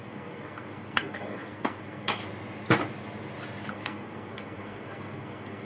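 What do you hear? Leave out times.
Scattered clinks and knocks of kitchen glassware and a metal spoon as grated Parmesan is mixed in a glass measuring cup.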